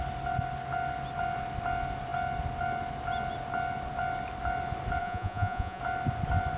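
Railway level-crossing warning bell ringing steadily at about two strikes a second, over a low irregular rumble with a few thumps.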